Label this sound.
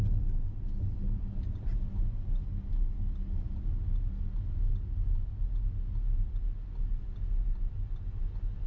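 car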